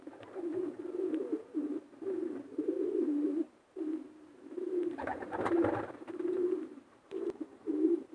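Domestic racing pigeons cooing: a run of low, warbling coos in repeated phrases, with a louder, fuller burst about five seconds in.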